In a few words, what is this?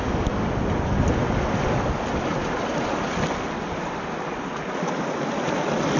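ocean waves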